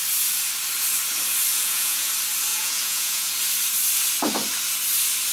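A hot-air plastic welding gun hisses steadily with its jet of heated compressed air. The jet is melting a polyethylene filler strip and the polyethylene barrel's seam together. About four and a half seconds in there is one brief short sound.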